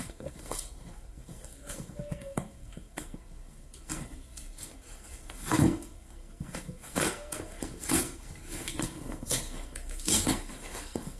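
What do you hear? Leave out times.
Packing tape being slit and peeled off a cardboard box, with scattered sharp knocks and scrapes on the cardboard.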